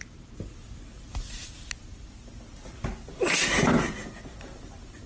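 A domestic cat's short, loud cry about three seconds in, as it goes off the edge of a sofa. Before that there are only a few faint clicks.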